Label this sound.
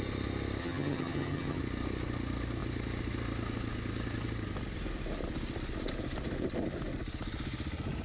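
motorcycle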